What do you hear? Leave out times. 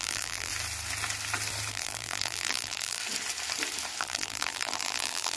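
Mashed boiled potatoes frying in hot oil in a kadhai: a steady sizzling hiss, with a spatula scraping and stirring against the pan in small clicks.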